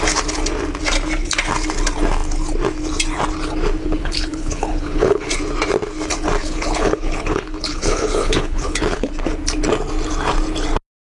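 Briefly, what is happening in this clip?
Ice being bitten and chewed, with many sharp cracks and crunches, mixed with ice scraping against a perforated metal strainer bowl as pieces are picked out.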